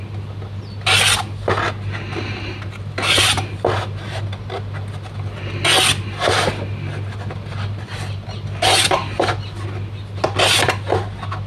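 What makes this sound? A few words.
marker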